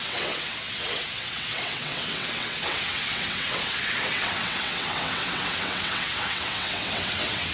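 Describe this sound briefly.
High-pressure wand at a self-serve car wash spraying water onto a truck: a steady hiss of spray.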